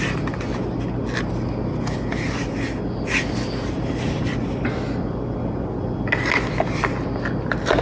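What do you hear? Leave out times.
Utility knife blade slicing through leather in short strokes, trimming excess from the edges of a glued leather sheath.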